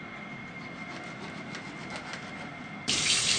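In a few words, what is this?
kitchen faucet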